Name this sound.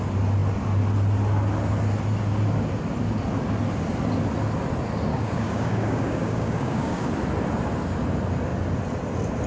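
traffic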